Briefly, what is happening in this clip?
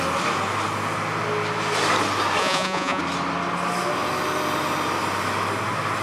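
Liebherr R954B high reach demolition excavator's diesel engine and hydraulics running steadily under load, the engine note shifting now and then. Several loud noisy bursts of concrete being broken and rubble falling as the NPK concrete shear works the building.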